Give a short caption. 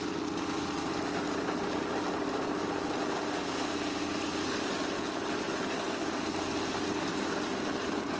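Wheeled excavator's diesel engine running steadily under hydraulic load, its pitch shifting slightly as the arm moves.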